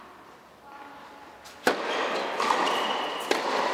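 A tennis racket strikes the ball on a serve about two seconds in, a single sharp crack. It is followed by tennis shoes scuffing and squeaking on the hard indoor court as the server runs in, and by a second ball impact.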